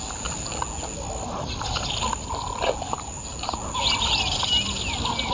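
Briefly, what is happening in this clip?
Wild birds chirping and calling repeatedly in the bush.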